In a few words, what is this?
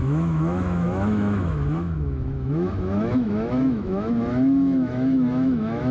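snowmobile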